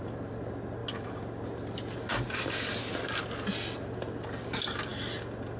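Iced coffee sipped through a straw, with soft sucking and squishing sounds and a few small ticks. A single sharp knock comes about two seconds in, over a steady low hum in the car cabin.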